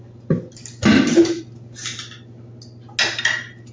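Kitchen handling noises: a few short clattering, rustling sounds of utensils and containers, the loudest about a second in, over a steady low hum.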